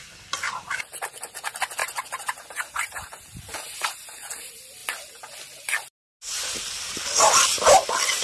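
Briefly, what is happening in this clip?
A metal ladle stirs and scrapes diced pumpkin around a steel kadai in quick, repeated strokes while the spiced pumpkin sizzles.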